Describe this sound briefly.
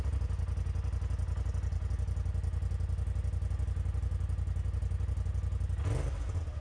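A 2020 Polaris RZR XP4 Turbo's turbocharged parallel-twin engine, on its stock exhaust, is cold-started.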